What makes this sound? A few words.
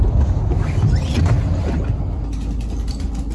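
footsteps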